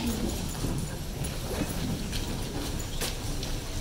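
Footsteps on a wooden stage: scattered light clicks of shoes, with faint murmuring in the hall.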